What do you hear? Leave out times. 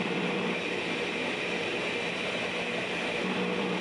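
Countertop blender running steadily, blending a pumpkin protein smoothie.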